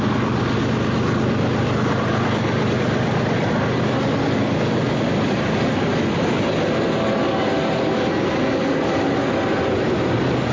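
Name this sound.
freight train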